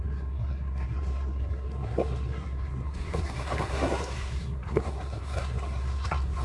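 A borzoi wading through shallow water, with the loudest splashing about three and a half seconds in and scattered small splashes, over a steady low hum.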